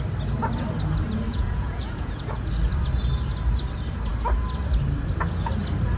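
Chicks peeping steadily, a stream of short, high, falling peeps several a second, with a few clucks from the mother hen.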